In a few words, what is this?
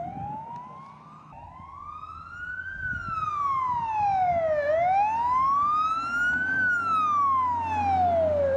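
siren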